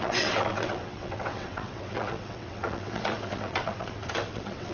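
Light, irregular clicks and taps, a few each second, from handling the pinned, rice-filled fabric at a sewing machine while it is lined up under the needle; the machine itself is not sewing.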